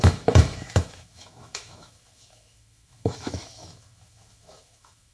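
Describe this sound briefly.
Spatula stirring and scraping thick, fluffy shaving-cream slime in a plastic bowl.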